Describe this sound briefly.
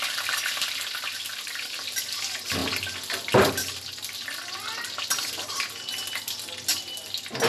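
Fresh curry leaves, dried red chillies and fenugreek seeds spluttering in hot oil in a kadai as a tempering.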